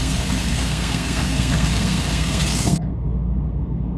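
Bathroom tap running in a steady hiss of water, shut off abruptly about three seconds in.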